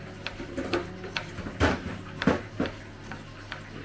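Kitchen knife chopping garlic on a wooden cutting board: a string of irregular knocks of the blade against the board, the loudest around the middle.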